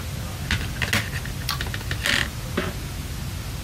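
About five faint clicks and taps of small objects being handled, the sharpest a little over a second in and a slightly longer scraping tap just past two seconds.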